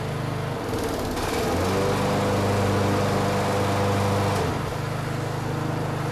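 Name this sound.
lawn mower engine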